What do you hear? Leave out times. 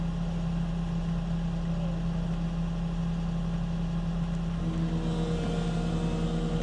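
Heavy truck's diesel engine running at a steady speed.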